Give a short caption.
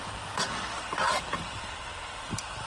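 A ladle stirring fish pieces and masala in a brass cooking pot.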